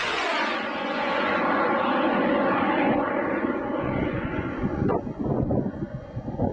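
Amateur rocket motor firing at liftoff: a loud sudden start, then a rushing roar whose tone falls in pitch as the rocket climbs away, fading over about four seconds. Wind buffets the microphone afterwards.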